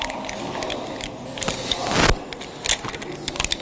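Karabiners and a Petzl I'D descender being handled as the descender is fitted onto the rope: scattered metallic clicks and rattles, with one loud clack about two seconds in.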